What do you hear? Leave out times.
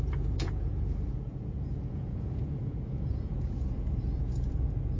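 Truck engine droning steadily as heard inside the cab while driving.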